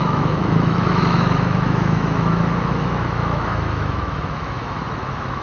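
Motor scooter engine running at low speed in slow city traffic, with road noise from the surrounding vehicles; the engine note eases off about three and a half seconds in.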